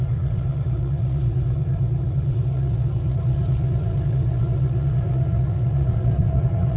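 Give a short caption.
Freight train passing, its diesel locomotive engine running with a steady drone and the wagons rumbling on the rails, growing slowly louder as it comes closer.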